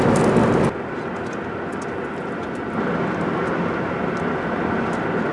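Steady road and engine noise of a moving passenger van. The level drops abruptly about half a second in, then carries on evenly.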